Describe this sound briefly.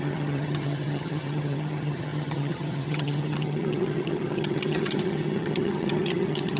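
A car driving on a wet road, heard from inside the cabin: a steady engine hum over tyre noise, with scattered sharp ticks of raindrops hitting the windshield.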